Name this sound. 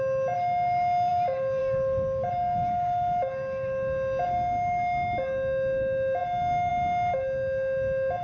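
level crossing alarm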